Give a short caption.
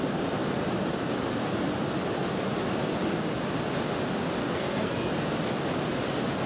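Steady roar of the Iguazu Falls' falling water and heavy spray at close range, beginning abruptly.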